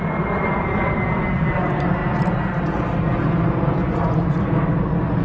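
Airplane passing overhead: a steady rumble with a faint whine that slowly drops in pitch over the first few seconds.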